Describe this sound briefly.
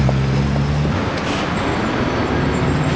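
City street traffic: vehicle engines running under a steady wash of road noise.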